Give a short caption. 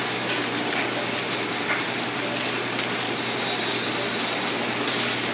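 Tissue paper rustling and crinkling as it is folded and pressed by hand.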